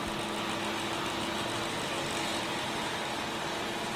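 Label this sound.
table saw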